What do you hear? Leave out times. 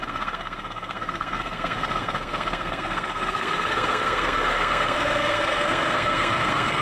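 Sodi kart's 390cc four-stroke engine running under race throttle, its pitch rising and falling again and again as it speeds up and slows.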